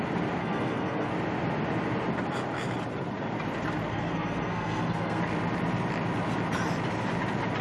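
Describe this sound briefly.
Inside a semi truck's cab while driving: a steady drone of the diesel engine and tyres on the road.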